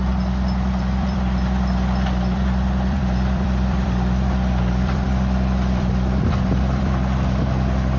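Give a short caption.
Shantui crawler bulldozer's diesel engine running steadily under load as it pushes soil.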